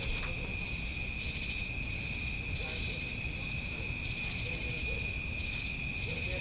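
Night insect chorus of crickets: a steady high-pitched trill, with a higher buzzing chorus pulsing on and off a little under once a second, over a low rumble.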